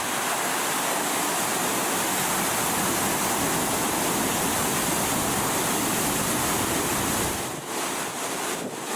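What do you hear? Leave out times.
Water rushing steadily under high pressure from a sheared fire hydrant.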